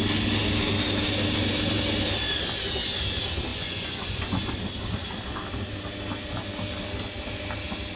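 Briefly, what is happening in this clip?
Currys Essentials front-loading washing machine tumbling its drum through sudsy wash water: a steady motor hum with water swishing.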